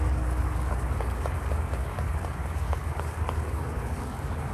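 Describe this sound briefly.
Food cooking in a Dutch oven: a steady hiss with scattered small pops.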